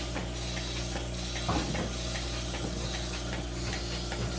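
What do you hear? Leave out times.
Goat milking machine running.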